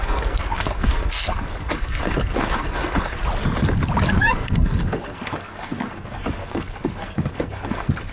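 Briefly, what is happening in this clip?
Water splashing along a plastic kayak's hull, with wind on the microphone.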